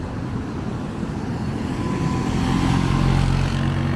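A quad ATV's engine running as it drives past, growing louder from about halfway through and loudest near the end, over the steady rush of heavy surf.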